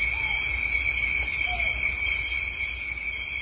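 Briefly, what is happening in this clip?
Forest insects calling: a steady high buzz.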